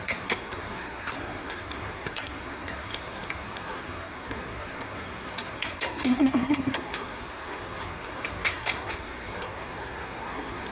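Baby macaque giving a short, stuttering whimper about five and a half seconds in, amid scattered soft clicks and rustles of handling.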